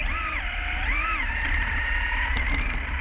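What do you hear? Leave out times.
Radio-controlled truck driving through slush, heard from a camera mounted on it: its motor and gears whine, the pitch rising and falling again and again with the throttle, over a steady rumble of tyres and vibration, with scattered clicks and knocks.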